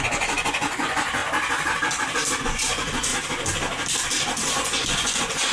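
Dog panting fast and hard in a rapid, even rhythm: stress panting brought on by fear of firecrackers, not by heat.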